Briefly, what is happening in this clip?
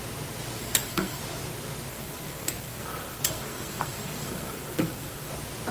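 Fine-tipped fly-tying scissors snipping the butts of a deer hair head: about seven faint, sharp snips at uneven intervals over near silence.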